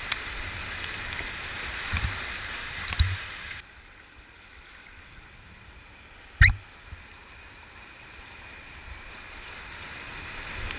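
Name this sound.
river rapids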